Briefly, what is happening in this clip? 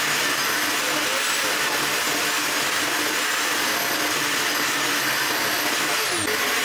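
Electric power tool motor running steadily under load: a faint whine that wavers slightly in pitch over a steady hiss.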